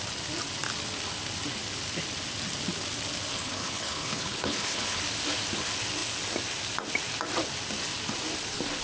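Ground red chilies frying in oil in a wok, a steady sizzle, while a wooden spatula stirs and scrapes them around the pan, with a few sharp knocks of the spatula against the wok in the second half.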